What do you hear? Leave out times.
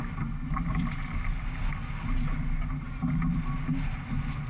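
Steady low rumble of a small fishing boat.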